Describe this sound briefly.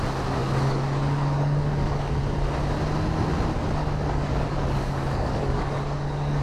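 Sport motorcycle's engine running at a steady cruise, its pitch shifting a little up and down with the throttle, under a heavy rush of wind noise over the microphone.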